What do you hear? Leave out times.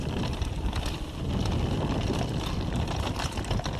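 Mountain bike ridden fast down dirt singletrack: wind rushing loudly over the action-camera microphone, with tyres on the dirt and the bike rattling and clattering over bumps.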